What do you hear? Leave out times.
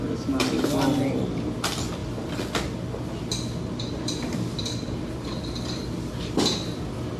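Scattered light clicks and taps of small hard objects being handled on a table.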